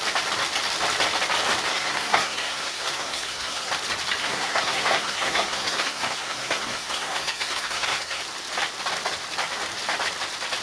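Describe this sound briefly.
Hail and rain pelting the ground and nearby surfaces: a loud, dense, steady patter of countless small ticking impacts.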